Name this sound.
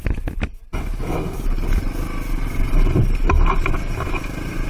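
motorcycle engine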